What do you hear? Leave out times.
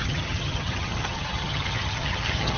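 Prawn-topped lentil vadai deep-frying in a large wok of hot oil: a steady crackling sizzle.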